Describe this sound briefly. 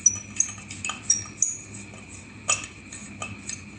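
Light metallic clicks and clinks scattered irregularly through, some with a brief high ring, as the metal parts of a log burner fan (finned aluminium heatsink body and small screws) are handled and fitted together.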